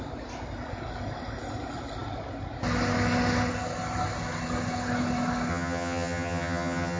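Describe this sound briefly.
Claas Jaguar 870 self-propelled forage harvester chopping standing maize for silage.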